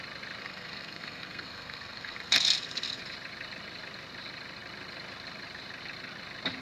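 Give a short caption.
Small birds chirping in three short bursts of quick, high chirps, over a steady background hiss.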